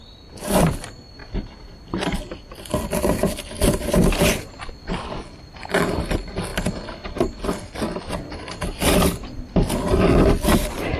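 Building materials and gear being handled and set down: irregular knocks, clatter and rustling, with several louder bumps spread through.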